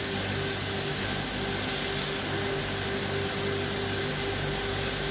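Shot blasting line and its monorail conveyor running, giving a steady industrial drone with a constant tone and a pulsing low hum.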